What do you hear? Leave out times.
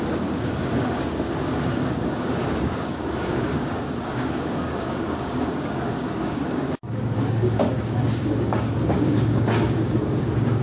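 Freight train running on the track, heard from its guard van: a steady rumble of wheels on rail with clickety-clack over the joints.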